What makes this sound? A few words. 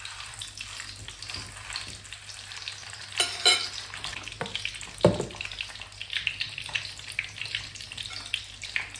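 frying pan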